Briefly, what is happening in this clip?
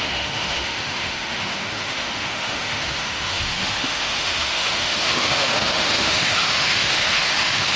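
Model Virgin Pendolino train running on the layout's track, a steady hiss of its motor and wheels on the rails.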